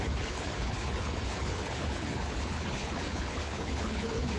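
Steady, fairly heavy rain falling on a concrete courtyard and leafy garden plants, an even hiss of drops.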